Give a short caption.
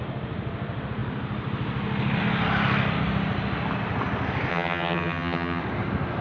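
Street traffic.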